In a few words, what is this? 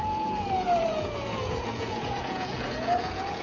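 siren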